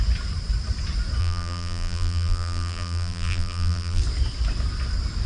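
Outdoor ambience: a steady low rumble with a constant high drone of insects above it, and a few faint ticks.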